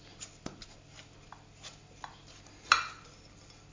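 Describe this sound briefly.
Hand kneading a crumbly flour-and-water dough in a glass mixing bowl: quiet squeezing with scattered light taps against the glass.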